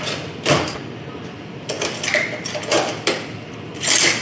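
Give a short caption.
Kitchen things being handled on a countertop.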